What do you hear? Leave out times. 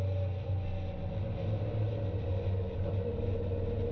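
A road vehicle's engine running steadily while driving, its pitch drifting gently up and down with speed, over a heavy low rumble of road and wind noise.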